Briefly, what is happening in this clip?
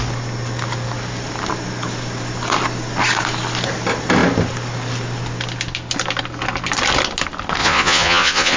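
Food-prep handling noise.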